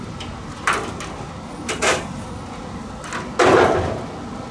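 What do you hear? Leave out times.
Handling knocks and scrapes against the sheet-metal casing of an LG outdoor air-conditioner unit: two light knocks.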